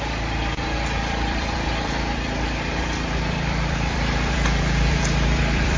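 A steady, low mechanical hum, even in pitch, with a faint hiss above it.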